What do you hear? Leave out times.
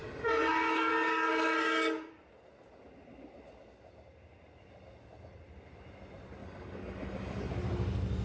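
Long Island Rail Road diesel train passing close by.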